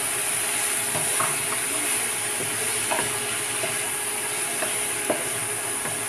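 Egg and diced vegetables sizzling in a nonstick frying pan as a wooden spatula stirs them, with a few light knocks of the spatula against the pan.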